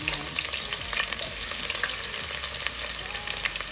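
Freshly added sliced red onions sizzling in hot cooking oil in a pot, a steady crackle of many small pops.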